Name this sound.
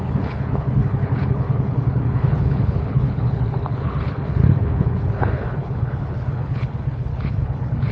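vehicle engine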